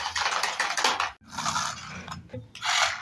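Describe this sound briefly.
Repeated short scraping and rubbing sounds, a small toy electric car's plastic wheels scraping over a hard floor as it starts and stops.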